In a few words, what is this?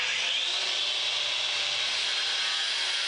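power tool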